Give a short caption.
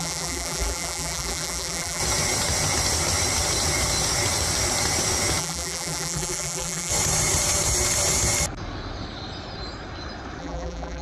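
Stand mixer running steadily as its dough hook kneads a wet bread dough in a stainless steel bowl, a steady whir with a high whine.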